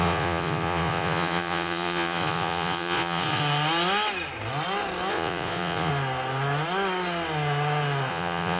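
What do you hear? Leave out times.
Gas chainsaw cutting through a thick maple trunk, its engine pitch rising and sagging over and over under the load of the cut.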